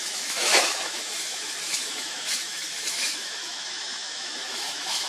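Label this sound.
ambience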